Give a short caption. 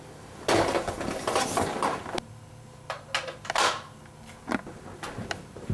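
Toy Nerf dart blasters being cocked and fired: a run of sharp plastic clacks and pops, with two longer noisy bursts.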